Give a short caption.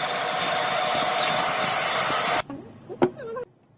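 Band saw running and cutting through a wooden board along a curved line.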